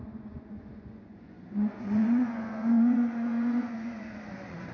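A 1400cc-class rally car, a small Vauxhall Corsa hatchback, being driven hard on a gravel stage. Its engine is faint at first, then loud from about two seconds in, the revs rising and falling, and dropping near the end as it slows for the bend.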